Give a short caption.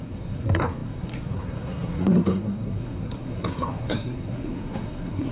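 Irregular knocks and clicks of a chef's knife and a plate being handled on a cutting board, a dozen or so scattered over the stretch, over a steady background hum.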